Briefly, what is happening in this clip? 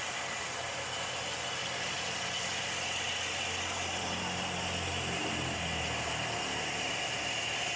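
Steady loud steam hiss from a standing LMS Fowler 4F 0-6-0 steam locomotive leaking steam at its cylinders.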